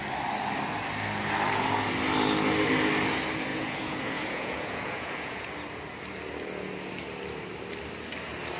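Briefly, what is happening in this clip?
Suzuki A100's two-stroke single-cylinder engine running, revved up and let back down several times.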